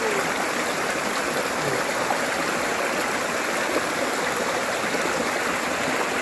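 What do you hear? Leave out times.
Steady rushing of running water, like a stream.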